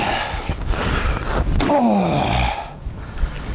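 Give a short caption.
Axe chopping into a wooden stump.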